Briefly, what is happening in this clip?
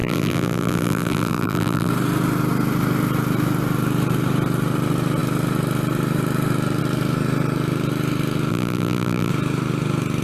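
Snapper rear-engine riding mower's 8 hp engine running steadily while mowing, slowly growing fainter as the mower drives away.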